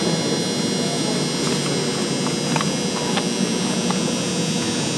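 Steady background hum of a large indoor arena with a low murmur of spectators, and a few faint clicks about halfway through.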